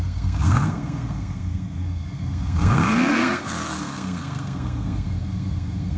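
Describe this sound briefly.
Car engine revving.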